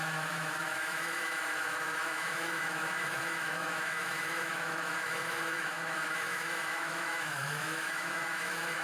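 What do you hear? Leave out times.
A corded random orbital sander running steadily on an oak tabletop.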